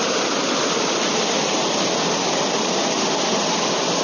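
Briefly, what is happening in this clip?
Steady rush of a rocky mountain stream, water pouring over rocks in an even, unbroken wash of noise.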